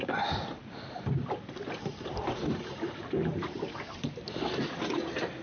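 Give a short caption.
Scattered knocks and thumps at uneven intervals from handling gear and catch aboard a small fishing boat, the first knock the loudest.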